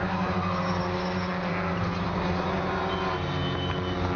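Engines of two touring race cars running hard as they pass nose to tail, one loud, steady engine note.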